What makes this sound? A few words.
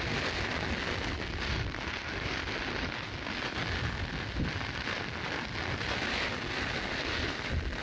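rain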